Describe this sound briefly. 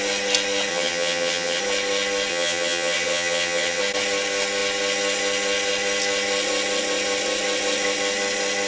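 Belt-driven metal lathe running steadily, its motor and drive giving a constant whir with several steady tones.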